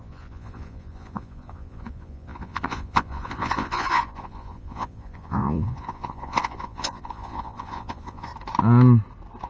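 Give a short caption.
A rigid clear plastic blister insert and a small cardboard box are being handled, making scattered clicks, crinkles and scrapes.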